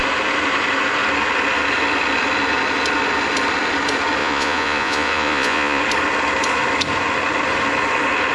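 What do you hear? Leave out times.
Millport Model 2S knee milling machine running, its 2 HP three-phase spindle motor and head giving a steady, even hum.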